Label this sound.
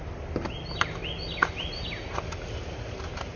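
bird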